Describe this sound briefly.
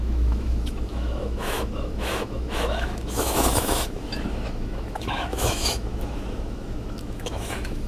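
A person slurping noodles: several slurps.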